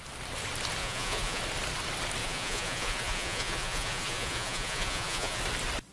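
Steady rain falling, fading in at the start and cutting off abruptly about six seconds in, leaving quiet room tone.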